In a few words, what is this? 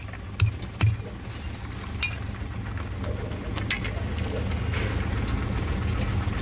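knocks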